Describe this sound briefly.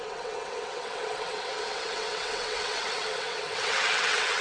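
Steam locomotive 35006 P&O Line, a Merchant Navy class Pacific, venting steam with a loud, steady hiss over a constant droning note.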